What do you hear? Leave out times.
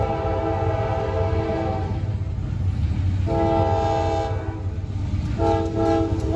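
CSX freight locomotive's air horn sounding several blasts, its chord sliding down in pitch in the later ones as it passes.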